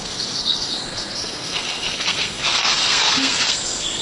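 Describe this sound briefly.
Steady outdoor background noise with high chirping calls.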